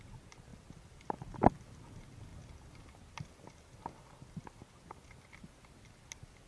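Underwater sound picked up by a diving camera: scattered faint clicks and knocks, with a louder double thump about one and a half seconds in.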